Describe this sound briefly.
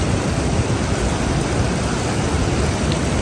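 Steady rush of river water pouring over a low weir.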